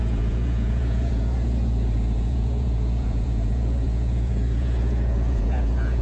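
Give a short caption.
Parked ice cream truck's engine idling up close, a loud steady low hum.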